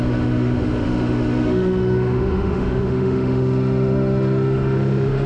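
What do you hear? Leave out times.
Zontes U125 motorcycle engine running under way.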